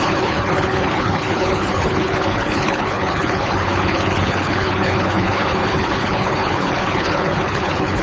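Computerized template sewing machine with a rotating head stitching at speed: a fast, even needle clatter over a steady motor hum.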